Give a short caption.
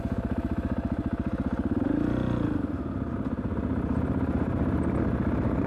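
KTM 500 EXC-F enduro bike's single-cylinder four-stroke engine running under way off-road, revs rising and falling with the throttle.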